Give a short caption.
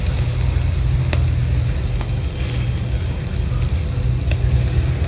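Pork patties sizzling in a wire grill basket over charcoal, with scattered pops and crackles from fat dripping on the coals. A steady low rumble runs underneath.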